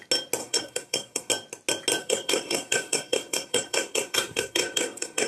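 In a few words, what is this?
fork on glass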